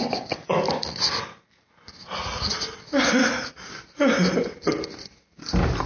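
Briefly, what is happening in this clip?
A man laughing in several loud bursts, with short pauses between them.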